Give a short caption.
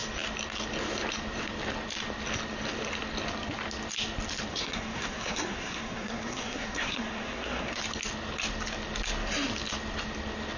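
Close-up eating: a person biting into and chewing fried momos, with many sharp, irregular crisp crunches and chewing between bites.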